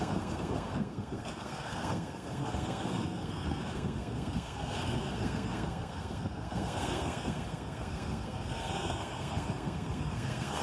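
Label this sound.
waves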